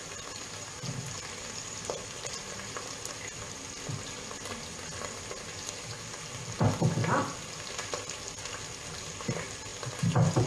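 Soffritto in a pan sizzling steadily with a bright hiss, wine freshly added. A few short knocks of a knife on a wooden cutting board come through, the loudest in the second half.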